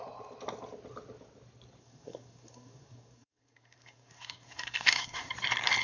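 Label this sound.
dishes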